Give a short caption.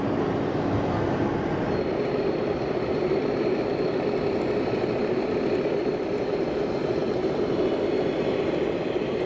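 Steady truck-engine sound from a radio-controlled Volvo FH heavy-haulage tractor.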